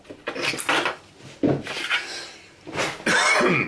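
A man clearing his throat with short throaty noises, the loudest near the end, among faint handling sounds as he reaches for and picks up a pocket knife.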